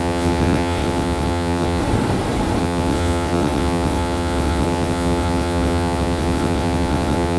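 A steady, even rumble and hum with a faint held tone and no separate events: mechanical background noise.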